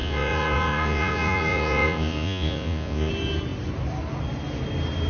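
A vehicle horn sounds one steady note for about two seconds, followed by shorter, fainter honks, over a low steady rumble.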